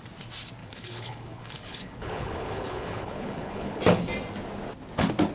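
Kitchen food-preparation sounds: a knife cutting onion on the counter with light taps. Then comes a steady hiss, with a sharp knock of a plastic container against steel cookware about three and a half seconds in and a couple more knocks near the end.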